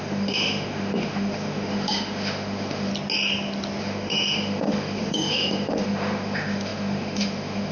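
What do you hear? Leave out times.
Stainless steel spoon and fork clinking and scraping against a ceramic bowl.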